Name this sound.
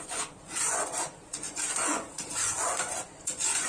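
spoon scraping pan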